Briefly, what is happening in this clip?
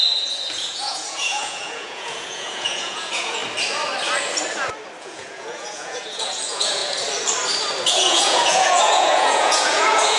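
Live game sound in a gym: a basketball bouncing on a hardwood court.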